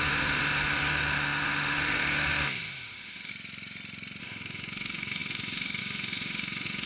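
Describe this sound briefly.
Honda GX25 25cc four-stroke brush-cutter engine idling.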